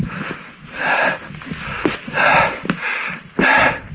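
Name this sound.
breathing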